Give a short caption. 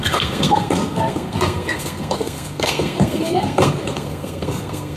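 Badminton rally: a string of sharp racket hits on the shuttlecock.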